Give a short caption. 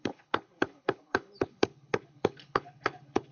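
Heavy stone pestle pounding curry paste in a stone mortar.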